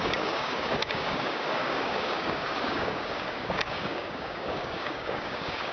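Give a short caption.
Steady rushing noise of wind on the microphone and river water moving around a canoe, with a few faint clicks.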